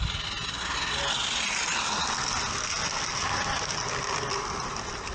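A 16mm-scale live steam garden train passing close by at rail level. A rush of noise builds and peaks about one and a half seconds in as the locomotive goes past, then the wagons rattle and click over the track.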